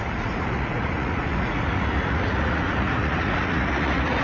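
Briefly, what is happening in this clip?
Steady, even background noise with no clear pitch, slowly growing louder.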